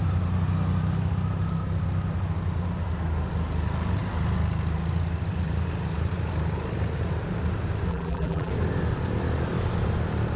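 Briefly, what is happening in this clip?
Benelli adventure motorcycles running at low speed as several pass one after another through a cone course, a steady low engine rumble.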